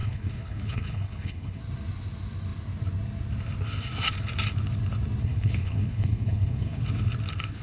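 Replacement gas burner in a 50-gallon A.O. Smith commercial water heater firing with a steady low rumble, running after the faulty Ultra Low NOx burner was swapped out. A brief knock about three and a half seconds in.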